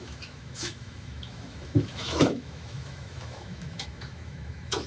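Room tone of a meeting room: a steady low hum with a few scattered knocks and rustles. The two loudest knocks come about two seconds in, close together.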